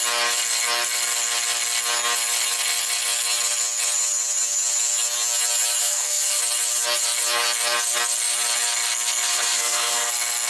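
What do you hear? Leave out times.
Delta 15-inch scroll saw running, its reciprocating blade cutting circles out of a thin wooden board with a steady buzz.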